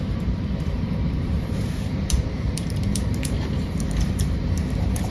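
Small clicks and light rattles of toy-figure parts being handled and pressed into peg holes, sparse at first and more frequent in the second half.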